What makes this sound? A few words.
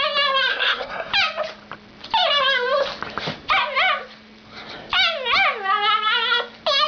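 dog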